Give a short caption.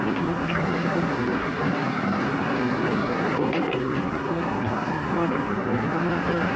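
Excavator's diesel engine running steadily under digging load, heard from the operator's cab as the bucket digs and dumps sand and soil.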